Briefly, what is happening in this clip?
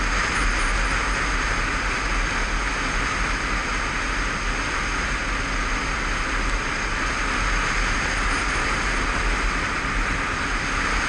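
Riding noise of a Honda CBF500 motorcycle on the move.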